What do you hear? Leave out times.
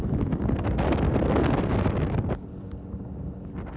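Wind buffeting a phone microphone on a fishing boat running at speed across a lake.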